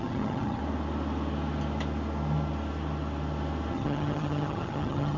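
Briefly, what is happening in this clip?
Yanmar 4JHE four-cylinder marine diesel of a sailboat running steadily at low revs in reverse gear, a constant low drone.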